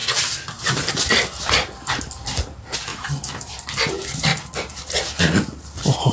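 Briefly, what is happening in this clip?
A small dog whimpering and panting in excitement at being greeted and petted, with many short clicks and scuffs scattered through.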